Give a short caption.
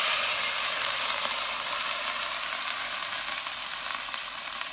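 Water poured into a hot pan of coconut oil with tempered mustard seeds, ginger, green chillies and curry leaves, hissing and sizzling loudly as it hits the oil.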